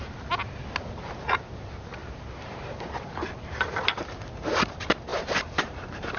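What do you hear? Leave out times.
Knife whittling a wooden stick.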